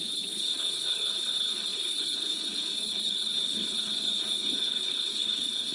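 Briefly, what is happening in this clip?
CNC mill's rotary-axis spindle turning burl-wood ring stock while a boring bar bores out the ring's inner diameter, the spindle at up to 1600 rpm.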